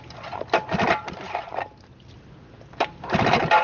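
Electric starter cranking the two-cylinder two-stroke engine of a 1976 Johnson 25 HP outboard in two short bursts of about a second each, turning it over with even pulses without firing. The engine won't start because the kill-switch lanyard is not in place.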